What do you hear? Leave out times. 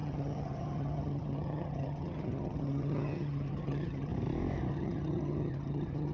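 Dirt bike engines running and revving, heard from on board the rider's own bike, with other bikes close by on the trail.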